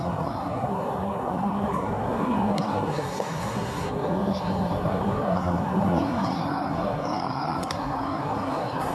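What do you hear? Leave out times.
Steady outdoor background noise.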